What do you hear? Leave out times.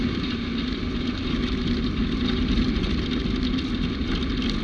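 Kawasaki Mule utility vehicle engine running steadily under way.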